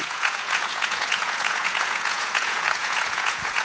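Audience applauding: a steady patter of many hands clapping that slowly dies down.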